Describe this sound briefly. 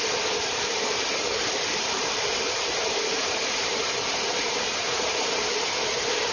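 Steady, even hiss with a constant hum underneath, unchanging throughout, with no distinct events.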